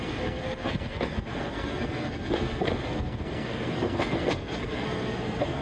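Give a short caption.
Kumamoto Electric Railway 5000-series electric train heard from inside as it pulls away from a station.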